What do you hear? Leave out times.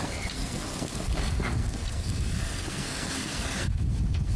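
Barbecue grill sizzling steadily as glaze and fat drip from chicken drumsticks onto the hot grate.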